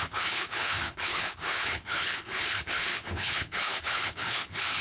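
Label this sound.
sandpaper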